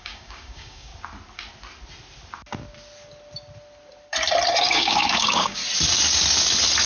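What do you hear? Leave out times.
Kitchen faucet with a pull-out spray head running water into a sink.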